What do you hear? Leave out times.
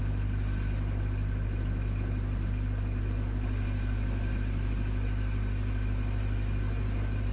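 Boat taxi's engine running at a steady speed, a loud, even drone heard from on board.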